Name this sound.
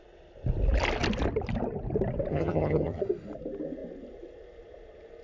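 scuba bubbles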